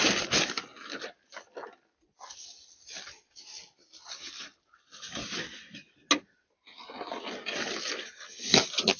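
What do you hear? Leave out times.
Plastic wrapping crinkling and rustling in irregular bursts as a new folding camping table is pulled from its carry bag and unwrapped, with a few sharp clicks and knocks.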